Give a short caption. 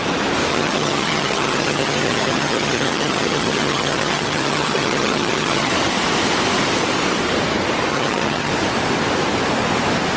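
Mountain creek rushing as white water over a rocky cascade.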